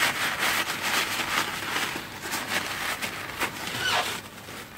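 Paper towel rustling and rubbing in irregular strokes as grease is wiped off a metal part by gloved hands, with a short squeak about four seconds in.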